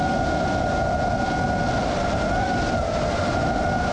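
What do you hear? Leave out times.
FPV quadcopter's motors and propellers running at a steady cruise: a steady high whine over a rushing of air, its pitch wavering only slightly.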